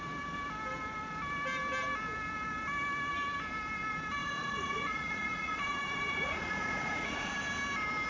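German two-tone emergency siren (Martinshorn) on an approaching fire brigade van, switching back and forth between a higher and a lower tone, each held for under a second, over the hum of traffic.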